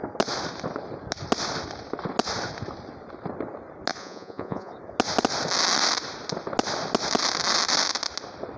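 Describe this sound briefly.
Consumer fireworks battery (cake) firing shot after shot.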